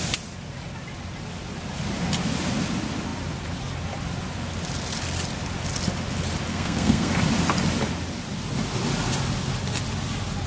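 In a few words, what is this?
sea waves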